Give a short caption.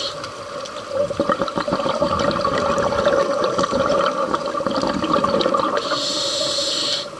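Scuba diver breathing through a regulator.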